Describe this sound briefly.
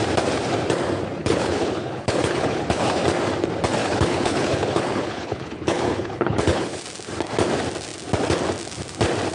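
60-shot consumer firework cake firing a rapid, unbroken volley: shot after shot launching from its tubes and bursting overhead with sharp bangs.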